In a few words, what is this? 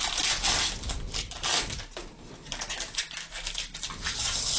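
plastic bag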